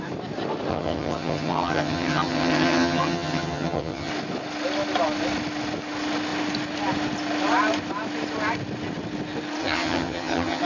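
Voices talking at a distance over wind buffeting the microphone, with a steady hum that sets in about half a second in and holds on.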